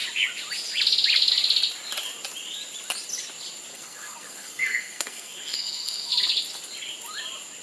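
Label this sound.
forest ambience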